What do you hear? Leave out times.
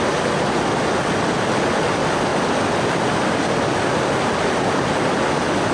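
River water rushing steadily over rocks and low stone weirs: a continuous, even rush of white-water rapids.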